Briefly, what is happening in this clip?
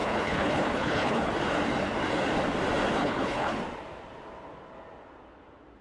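Red Keikyu electric train passing through a level crossing at speed.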